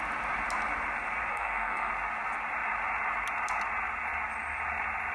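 Steady static hiss from an Icom IC-7000 transceiver's speaker, tuned to an idle 20-metre single-sideband frequency with no station transmitting.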